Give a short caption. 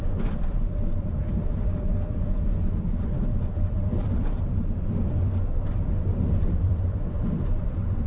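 Steady low rumble of a moving bus: engine and road noise.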